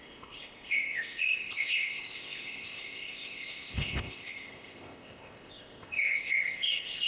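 Small songbirds chirping in two spells of quick, repeated twittering phrases, with one sharp knock about three and a half seconds in.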